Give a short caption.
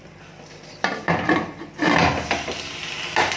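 Aluminium pressure cooker lid being put on and closed: a string of irregular metal clanks and scrapes as the lid knocks against the pot and is worked into place.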